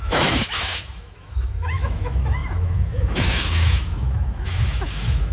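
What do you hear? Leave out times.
Pneumatic air-blast scare effects in a haunted house, firing short bursts of hissing air several times.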